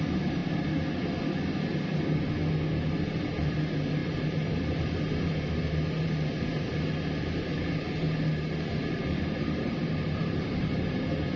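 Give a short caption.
Steady rushing machine noise with a low hum.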